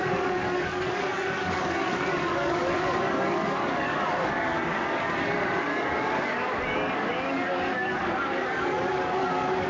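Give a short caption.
A field of dirt-track modified lite race cars running together at racing speed, several engines overlapping, their pitches rising and falling as the cars go through the turns.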